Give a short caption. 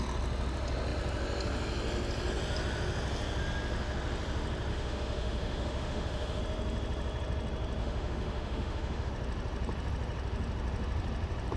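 Suzuki Address 125 scooter's single-cylinder engine idling steadily at a standstill, with a constant low rumble.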